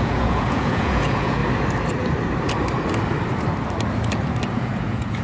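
Steady background noise of road traffic, with a low rumble and a few faint light clicks.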